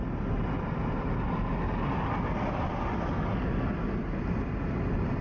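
Steady road and wind noise inside a moving car's cabin, a dense low rumble that swells briefly about two and a half seconds in.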